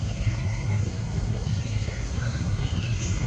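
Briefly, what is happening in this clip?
Steady low outdoor rumble, with four short high calls that each fall in pitch.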